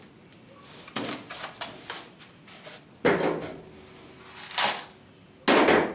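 Cardboard packaging and small boxed parts being handled and set down: a few sharp knocks and rustles, the loudest near the end.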